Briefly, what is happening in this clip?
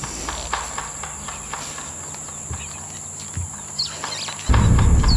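Footsteps crunching through dry leaf litter and twigs, with a few short bird chirps and a steady high whine.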